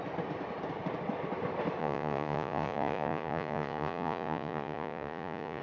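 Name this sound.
passenger train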